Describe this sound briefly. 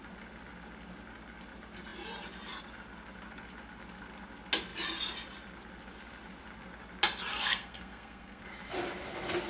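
Scattered knocks and clinks of a kitchen knife, plate and plastic cutting board as diced onion is scraped off the board onto a plate.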